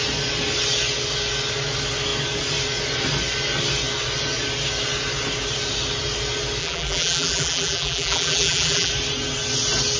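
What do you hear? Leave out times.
An electric pet clipper with a clipper-vacuum attachment runs steadily: a motor hum under a continuous suction hiss, with a few brief swells as it works through a Persian cat's coat. The suction draws off the clipped hair and cools the blade.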